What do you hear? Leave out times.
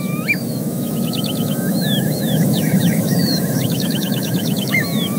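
Birds calling faintly.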